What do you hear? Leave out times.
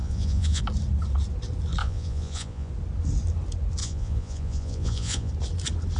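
Fingernails and a plastic comb scratching and picking at the scalp right by the microphone, making irregular sharp scratchy clicks as dandruff flakes are scraped loose.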